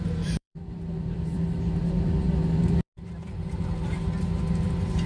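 Steady hum inside an Airbus A320 passenger cabin on the ground, with a few clear steady tones running through it: the air conditioning and aircraft systems running. The sound cuts out sharply twice, at about half a second and three seconds in, and fades back up each time.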